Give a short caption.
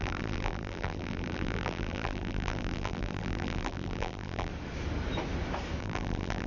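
Taksaka express passenger coaches rolling past at close range as the train pulls out, wheels clattering over the rail joints with many irregular clicks.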